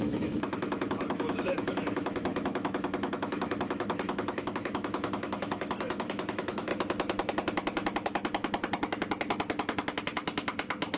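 Pneumatic moling machine (soil-piercing mole) hammering through the ground in rapid, evenly spaced blows, starting about half a second in, over a steady engine hum.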